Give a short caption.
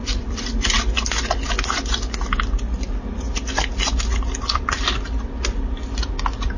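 Clear slime full of fruit-slice pieces being stretched, folded and pressed by hand. It gives faint sticky clicks and pops that come in clusters, with quieter gaps between.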